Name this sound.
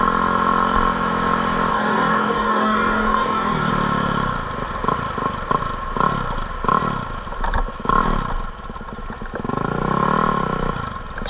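engine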